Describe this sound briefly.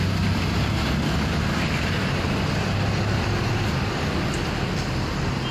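Steady low rumble of road traffic and engines.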